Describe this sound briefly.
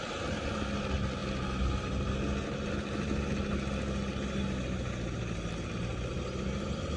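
Kubota M6040SU tractor's four-cylinder diesel engine running steadily under load while its rotavator churns through wet paddy mud.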